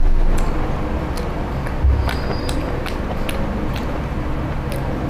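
Close eating sounds of a meal taken by hand: scattered small mouth clicks and smacks while chewing puri with soyabean curry, as fingers tear the bread and work it through the curry on a steel plate. There are soft thumps just after the start and about two seconds in.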